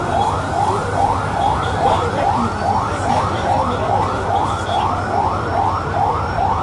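A vehicle siren sounding a fast, evenly repeating rising sweep, about three sweeps a second.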